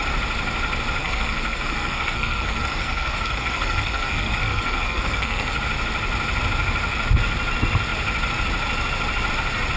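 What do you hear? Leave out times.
Honda motorcycle's engine picked up by a bike-mounted camera.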